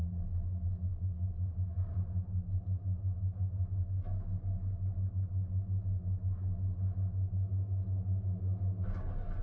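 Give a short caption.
Steady, pulsing low hum and rumble of a La Paz purple-line cable car gondola travelling along its cable, heard from inside the cabin.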